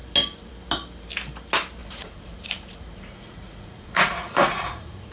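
A metal spoon clinking against a glass mixing bowl while stirring a thick seasoning paste: about five sharp clinks with a short ring, the two loudest close together about four seconds in.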